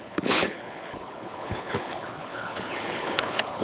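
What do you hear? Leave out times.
Footsteps on loose dirt and blasted rock.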